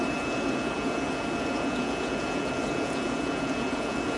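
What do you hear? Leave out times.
Steady rush of aquarium pumps and moving water, the running filtration and aeration of a fish room.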